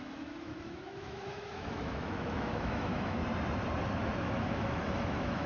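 Tornado roar: a loud, dense rushing wind noise that grows louder about one and a half seconds in. Under it a warning siren winds up, its wail rising in pitch and then holding a steady tone.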